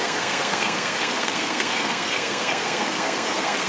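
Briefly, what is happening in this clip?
Steady outdoor rushing noise.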